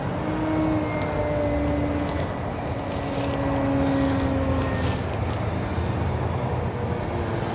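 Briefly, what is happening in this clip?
Remote-controlled model airplane flying overhead.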